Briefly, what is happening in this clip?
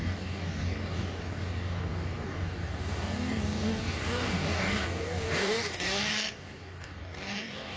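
110cc pit bike engines racing over a steady low hum.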